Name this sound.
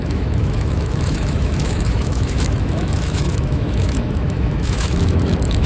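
plastic bag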